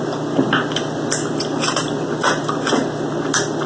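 A person chewing food close to the microphone: a run of short, irregular mouth clicks and smacks, the loudest near the end.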